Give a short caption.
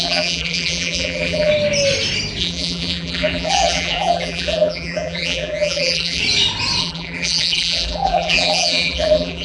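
Caged songbirds chirping and twittering continuously, high-pitched and overlapping.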